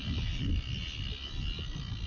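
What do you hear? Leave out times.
Spinning fishing reel ratcheting steadily as line is reeled in against a hooked fish, with low wind rumble on the microphone.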